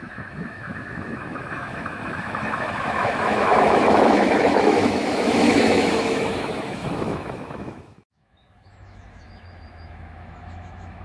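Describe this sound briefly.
Two train pass-bys on a rail line.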